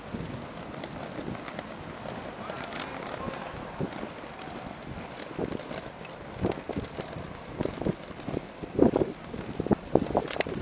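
Skate wheels rolling over pavement: a steady rolling rumble with irregular clacks and knocks that come more often in the second half, with wind on the microphone.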